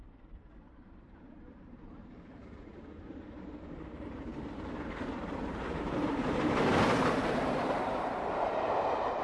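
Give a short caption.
LMS Royal Scot class three-cylinder steam locomotive 46100 running through a station at speed with its train.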